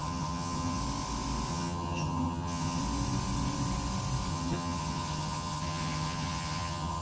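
Airbrush spraying nail colour: a steady hiss of air from the nozzle over a constant high hum from the airbrush compressor. The hiss eases briefly about two seconds in and again near the end.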